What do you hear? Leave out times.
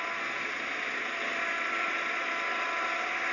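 Electric locomotive approaching: a steady whine of several held tones over a rushing noise, growing gradually louder as it nears.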